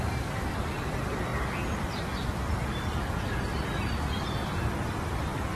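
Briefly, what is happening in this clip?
Nylon hammock fabric rustling, with a few light clicks, as the cover is pulled closed over the person lying in it, over a steady low rumble.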